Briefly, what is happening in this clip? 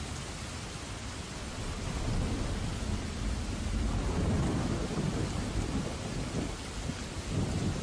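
Steady rain falling hard, with low rolls of thunder under it.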